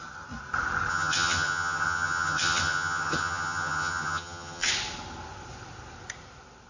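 Sharp clicks of a Leister Hotwind System's rocker switch being pressed and released to step through its settings. They come in two quick pairs, then one loudest click near five seconds in and a faint last one. A steady whirring hum runs underneath and fades out near the end.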